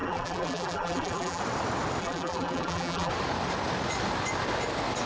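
Steady traffic noise of cars, trucks and motorbikes driving along a busy multi-lane city avenue.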